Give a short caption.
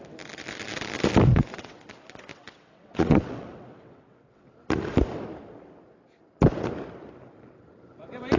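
Fireworks going off.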